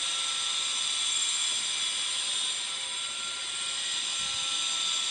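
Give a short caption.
A steady high-pitched hiss with a few faint steady tones under it.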